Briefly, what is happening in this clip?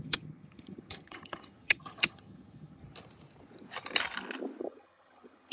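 Walnut shells being cracked and picked apart by hand: crunching of shell, with several sharp cracks and clicks scattered through.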